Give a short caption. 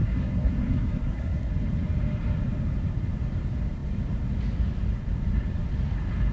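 Steady low rumble of a metro train running, easing off slightly in loudness.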